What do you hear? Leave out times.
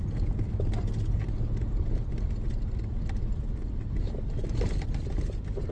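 Jeep Wrangler driving on a slushy, muddy road: a steady low rumble of engine and tyres.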